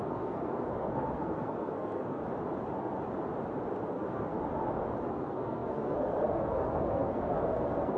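Steady rushing wind of a thunderstorm, an even roar that swells slightly near the end.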